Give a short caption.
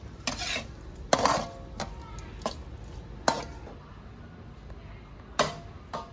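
Steel spatula clanking and scraping against a metal wok as chicken pieces are stir-fried.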